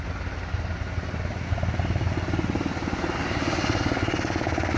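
Helicopter rotor chopping in a rapid, even beat, growing louder over the second half as it draws nearer.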